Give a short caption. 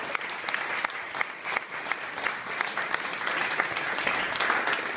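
Audience applauding: many people clapping together in a dense, steady patter.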